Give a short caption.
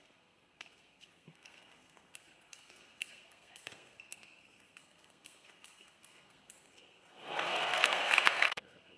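Celluloid-style table tennis ball ticking off bats and table through a rally, a string of light, quick clicks.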